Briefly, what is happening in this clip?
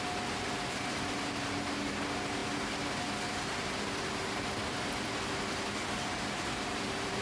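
Steady machinery din of a PET bottle filling and packing line: conveyors, drives and fans making a constant hiss with several steady humming tones.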